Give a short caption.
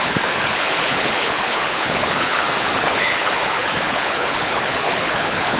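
Ocean surf washing through the shallows, small waves breaking and rushing in a steady hiss.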